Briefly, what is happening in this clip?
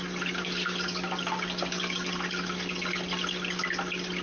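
Saltwater aquarium running, faint: a steady low hum with quiet, irregular dripping and bubbling of circulating water.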